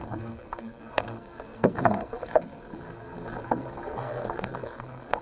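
Water lapping and sloshing against the hull of a small fishing boat, with a brief cluster of sharper sounds about two seconds in.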